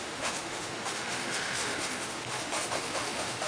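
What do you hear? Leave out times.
Round paintbrush stippling wet paint onto a fascia board with short punching strokes: faint, irregular dabs and rubs of the bristles on the board.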